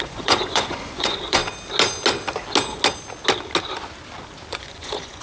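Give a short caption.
A spoon tapping the shell of a soft-boiled egg in a silver egg cup to crack it.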